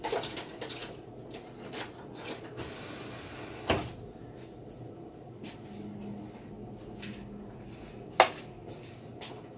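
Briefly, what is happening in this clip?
Scattered sharp knocks and clatters of kitchen things being handled, about five or six of them.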